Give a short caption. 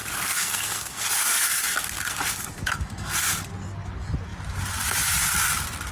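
Playground spinner panel, a clear dome filled with beads, being turned by hand: the beads rattle and rush around inside in repeated swells, with a few sharp clicks.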